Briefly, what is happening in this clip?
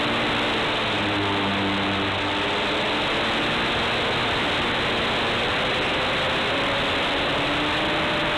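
Loud wind rushing over the microphone of a camera riding on a Multiplex Mentor electric RC plane in flight. Under it, the whine of the plane's electric motor and propeller, its pitch rising and falling as the throttle changes.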